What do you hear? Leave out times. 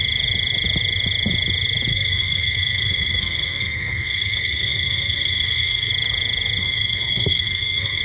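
Steady, high-pitched insect drone in two pitches.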